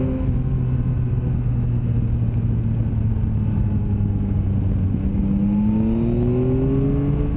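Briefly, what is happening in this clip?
Yamaha Tracer 9's 890 cc inline-three engine accelerating out of bends.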